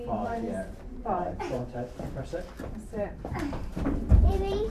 Brussels, Museum of fine arts
Brussels, the elevator at the museum of fine arts.
Bruxelles, l'ascenseur du musée des Beaux-Arts.